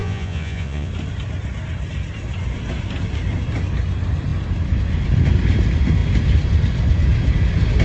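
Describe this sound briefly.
Norfolk Southern freight train's diesel locomotives passing with a steady heavy rumble.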